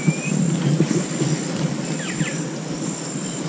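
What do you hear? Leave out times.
Outdoor insect buzzing: a high, thin, steady trill that comes and goes in stretches.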